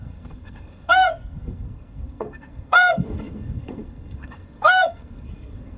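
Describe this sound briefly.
Goose calling, loud and close.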